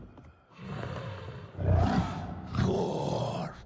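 Orc growls and roars in a fantasy-film fight scene: a brief lull, then two long, loud roaring growls from about two seconds in.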